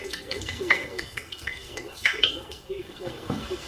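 Red wine glugging out of a bottle as it is poured into a pot of tomato stew.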